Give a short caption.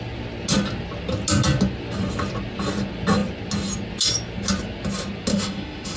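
Irregular metallic clicks and taps as a brass nut is worked onto the copper cooling coil's fitting against a stainless steel pot.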